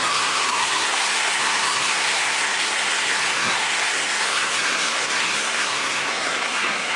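A large theatre audience laughing and applauding, a dense, sustained wall of clapping and laughter that begins to die down near the end.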